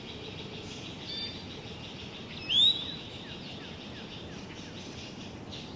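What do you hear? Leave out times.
Forest songbirds calling and singing.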